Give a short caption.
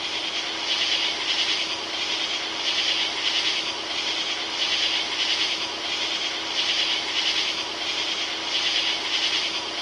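Steady swishing hiss that swells and fades in an even rhythm, over a faint steady hum.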